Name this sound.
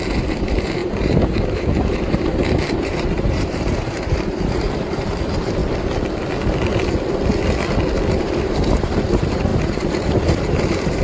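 skateboard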